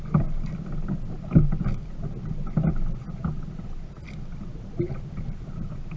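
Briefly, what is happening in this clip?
Sit-on-top fishing kayak being paddled: irregular splashes from the paddle strokes and water washing along the plastic hull.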